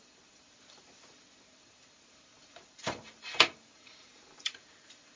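Two sharp clicks, about half a second apart, as a DSLR camera on a lens adapter is pushed down and seated onto a microscope's photo tube, then a fainter click about a second later.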